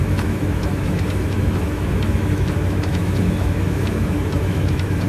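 Steady low mechanical hum with a faint constant tone, and scattered faint light ticks.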